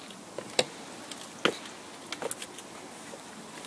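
A Bedlington terrier's paws crunching in fresh snow: a few faint, sharp crunches, the two loudest about a second apart, then a brief cluster of smaller ones.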